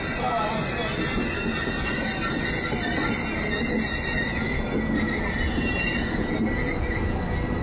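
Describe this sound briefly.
Trenitalia Intercity passenger train rolling along the platform.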